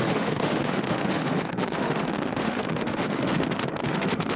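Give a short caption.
Loud, steady wind rushing over the microphone of a moving car, mixed with road noise.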